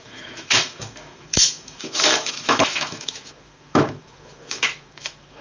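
A string of sharp clicks and knocks from small objects being handled on a wooden tabletop, the loudest a little under one and a half seconds in, with a short rustle between them.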